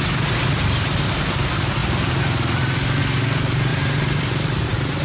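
Small motorcycle engines running close by at a steady pace.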